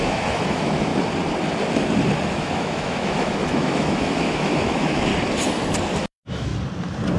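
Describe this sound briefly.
Ocean surf washing against the rocks below, with wind buffeting the microphone.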